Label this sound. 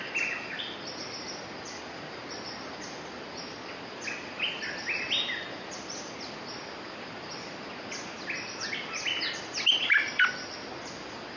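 bulbul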